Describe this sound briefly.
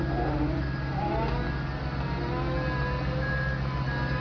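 Terex Fuchs MHL 340 material handler's diesel engine running steadily.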